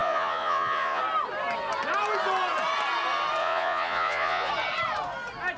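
Many voices shouting and calling out over one another at a soccer game, with a short dip in the noise just before the end.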